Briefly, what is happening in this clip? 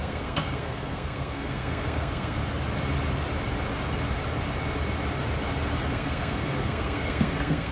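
Oxy-acetylene torch flame running steadily while heating the shaft end of an electric motor rotor, a continuous hiss over a constant low machinery rumble with a faint steady high whine.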